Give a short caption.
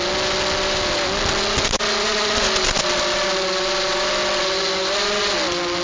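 FPV quadcopter's brushless motors whining, the pitch rising and falling with the throttle through acro manoeuvres, with louder rushing surges on punch-outs.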